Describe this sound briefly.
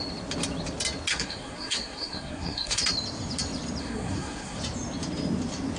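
Sharp metallic clicks, scattered and a few at a time, as steel P-clips and a nut and bolt are handled against a polytunnel's steel hoop, over a low outdoor background with small birds chirping.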